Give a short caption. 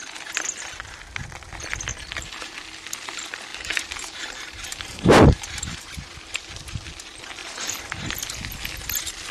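Bicycle rolling along a gravel track: a steady crunch and rattle of tyres on loose stones, picked up on a handheld phone.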